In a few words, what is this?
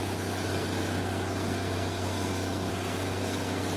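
garbage truck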